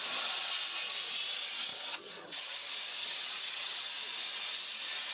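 Plasma cutting torch hissing steadily as it cuts through a steel plate. It stops briefly about two seconds in, then starts again.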